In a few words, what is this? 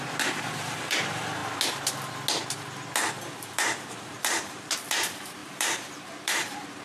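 power tools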